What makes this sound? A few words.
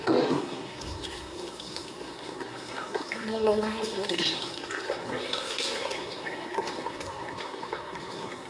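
water tap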